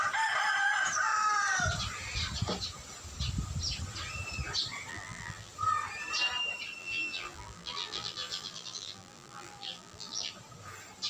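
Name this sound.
rooster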